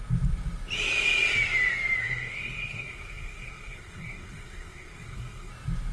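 A person softly whistling: a faint single high note about a second in that slides slowly down in pitch and fades out over about three seconds, with a breathy hiss under it.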